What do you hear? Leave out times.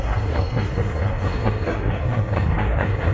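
Double-stack intermodal freight train rolling past: a steady rolling noise of steel wheels on rail.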